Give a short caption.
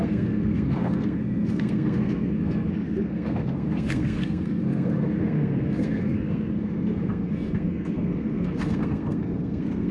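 Steady low hum of a boat motor, with scattered small clicks, while a speckled trout is fought on a spinning rod.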